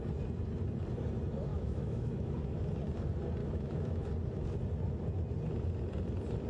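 Airbus A319's engines at takeoff thrust and its wheels running on the runway, heard from inside the cabin as a loud, steady low rumble during the takeoff roll.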